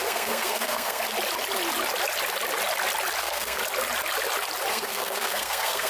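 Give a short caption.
Shallow, fast stream rushing and babbling over rocks and pebbles, heard close to the water, steady throughout.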